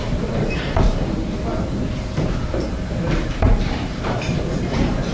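Steel-tip darts striking a Nodor Supamatch 2 bristle dartboard: two sharp thuds about two and a half seconds apart.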